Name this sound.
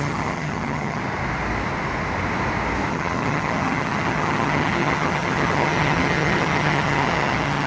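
bus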